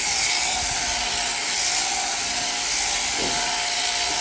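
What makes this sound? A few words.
sheep shears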